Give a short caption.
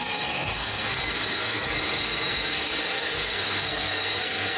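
Black Diamond JetForce avalanche airbag's battery-powered electric jet fan running at full speed, blowing air into the 200-litre bag with a steady high whine.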